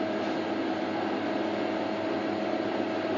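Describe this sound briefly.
Steady hum of a small TIG welding set-up during TIG welding of steel dome nuts.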